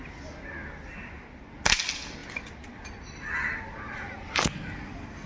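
Two air rifle shots from a Precihole SDB Sniper, each a single sharp crack, about two and a half seconds apart, fired while the scope is being zeroed.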